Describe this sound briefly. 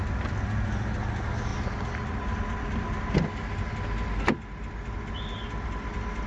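Steady low rumble of road vehicles.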